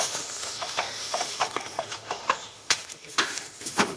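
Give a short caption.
Irregular metal clicks and clanks of a drive belt being worked by hand onto the pulley of a two-wheel walking tractor's engine, the engine not running.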